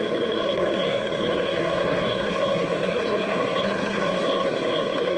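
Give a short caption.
Electric drive and pump motors of scale RC construction machines whining steadily. The pitch steps down and back up a few times as the machines work.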